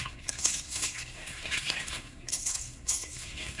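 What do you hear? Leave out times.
Wire whisk stirring thick, wet cake batter laden with chopped nuts and dried fruit in a stainless steel bowl: repeated wet swishing strokes with frequent short clicks.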